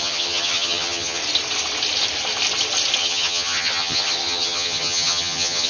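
Tamarind water poured steadily from a bowl into a hot pot of fried tomato-onion masala, a continuous splashing pour.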